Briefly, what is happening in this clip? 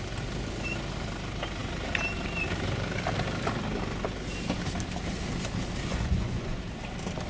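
Nissan Patrol's diesel engine running at low revs while the truck crawls over rocky off-road ground, with scattered sharp knocks and creaks from stones and the body over the rough track.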